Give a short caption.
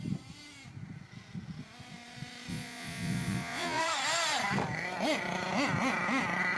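HPI Savage X 4.6 nitro RC truck's small two-stroke glow engine with an LRP exhaust, revving up and down over and over, its pitch rising and falling.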